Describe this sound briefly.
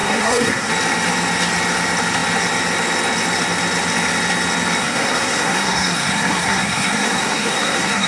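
ACE KISS 104 selective soldering machine running with a steady mechanical hum and several steady tones.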